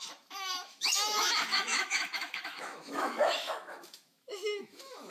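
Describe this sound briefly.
A baby laughing hysterically in repeated bursts of belly laughter, with an adult laughing along.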